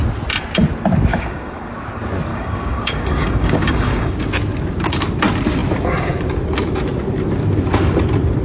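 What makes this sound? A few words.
air conditioner casing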